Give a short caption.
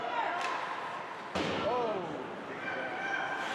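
Ice hockey game sounds in a large rink hall: sharp clacks and thumps of sticks, puck and players hitting the boards, under many spectators' overlapping indistinct shouts.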